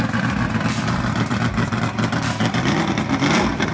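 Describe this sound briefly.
Car tyres squealing under hard cornering in long, wavering tones that step in pitch, with the engine running beneath.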